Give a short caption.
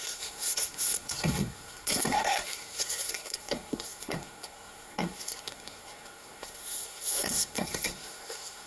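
A trading card and its clear plastic sleeve handled with nitrile-gloved hands: scattered light taps and clicks.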